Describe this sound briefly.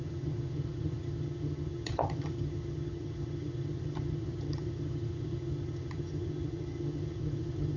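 Steady low hum.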